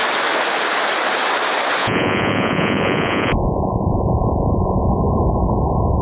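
Fast mountain stream rushing over rocks in white-water rapids, a steady loud noise. About one and a half seconds in it turns duller, and from about halfway it is duller still, with a heavy low rumble.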